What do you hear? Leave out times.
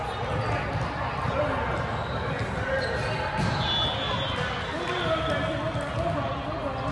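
Indoor volleyball being played.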